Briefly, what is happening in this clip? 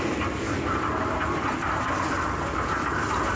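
A cement mixer's 7.5 hp Shinmax gasoline engine running steadily and turning the empty drum, with a continuous mechanical rattle.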